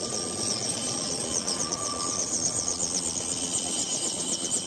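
Bell 206B3 JetRanger helicopter running on the ground close by: a high turbine whine over a fast, pulsing rotor beat.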